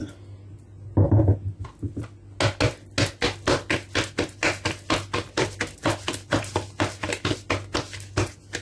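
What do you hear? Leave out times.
A rolling pin knocks and rolls against a hard countertop as thin dough sheets are rolled out.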